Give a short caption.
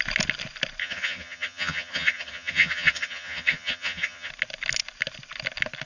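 Downhill mountain bike rattling and clattering over a rough forest trail.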